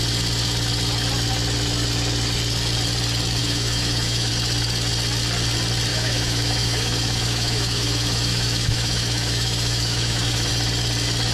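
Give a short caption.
Pneumatic tool on the top of a front strut and coil spring assembly running steadily with a constant hum and air hiss.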